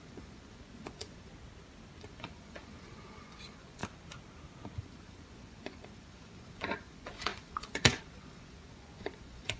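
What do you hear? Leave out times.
Scattered small clicks and taps of metal tweezers and a soldering-iron tip against an LED circuit board and the desk while a surface-mount LED is soldered in place.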